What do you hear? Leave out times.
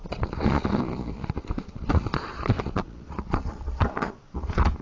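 Handling noise from the camera being gripped and moved close to its microphone: a run of irregular clicks, knocks and rustles.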